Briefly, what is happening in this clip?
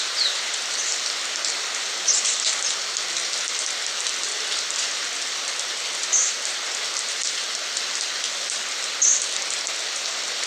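Steady rain falling on foliage, an even hiss with sharp louder drops tapping now and then.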